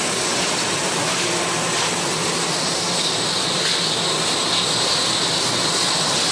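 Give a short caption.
Veneer peeling machinery running: a steady, loud mechanical clatter and rumble from the rotary peeling lathe and veneer clipper line.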